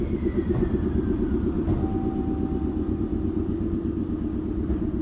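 A JR East 719 series electric train on the next track pulling away, with a steady low rumbling hum and a thin whine that falls slowly in pitch.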